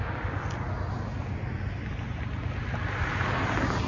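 Road traffic: cars driving past with tyre and engine noise, over a steady low wind rumble on the microphone. The traffic noise grows over the last second or so as more cars approach.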